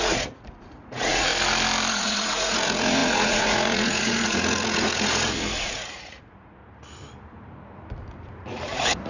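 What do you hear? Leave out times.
Makita cordless jigsaw cutting, trimming the edge of a roof cut-out so a rooflight will fit.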